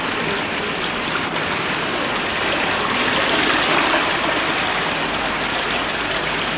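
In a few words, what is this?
running water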